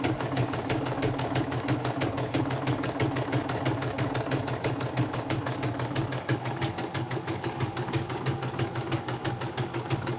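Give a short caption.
CNY computerized embroidery machine stitching a test design, its needle going up and down in a fast, even rhythm of clicks over the steady hum of its motor.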